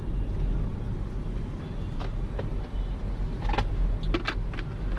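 Car interior while driving: a steady low rumble of engine and road noise, with a few scattered light clicks or rattles from the cabin.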